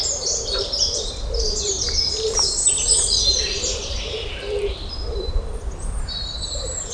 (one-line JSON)
{"title": "Court-St.-Étienne, Belgique - Rural landscape", "date": "2016-03-15 12:45:00", "description": "In a rural landscape, a person is working in a garden, quite far, and birds sing in the forest.", "latitude": "50.65", "longitude": "4.52", "altitude": "98", "timezone": "Europe/Brussels"}